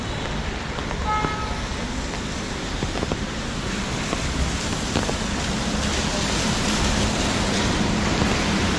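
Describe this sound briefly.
City street traffic on wet roads in the rain: a steady hiss of tyres and rain.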